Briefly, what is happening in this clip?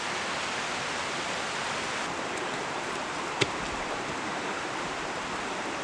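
Rushing water of a rocky creek running over small cascades: a steady hiss that steps abruptly louder and softer several times.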